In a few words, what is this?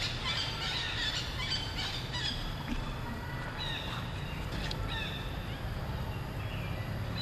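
animal calls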